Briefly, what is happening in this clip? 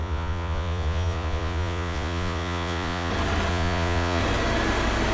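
Diesel engine of a Shantui SR22MP single-drum road roller running steadily with a low hum.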